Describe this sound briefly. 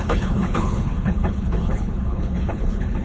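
Covered hopper freight cars being shoved across a road crossing, their wheels giving a steady low rumble with irregular clacks and clicks over the rail joints.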